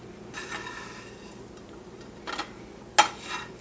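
A metal spatula knocks against a skillet twice near the end, over a faint sizzle of bread frying in melted butter.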